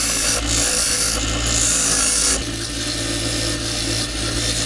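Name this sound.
wood lathe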